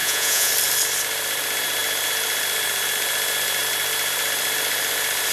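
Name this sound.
belt grinder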